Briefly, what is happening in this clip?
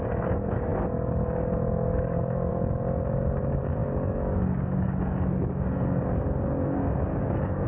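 Motorcycle engine running under load while accelerating along a wet highway.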